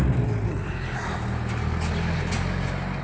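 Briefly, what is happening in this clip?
Pickup truck engine running as the truck drives away.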